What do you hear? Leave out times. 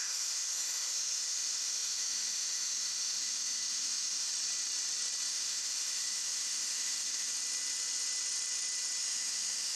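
Cordless drill running steadily under load, drilling a small pilot hole into the steel bearing locking collar on a Massey Ferguson 135 rear axle shaft, so the welded collar can be split.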